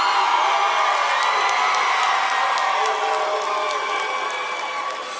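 Crowd cheering with scattered whoops, many voices at once, gradually fading toward the end.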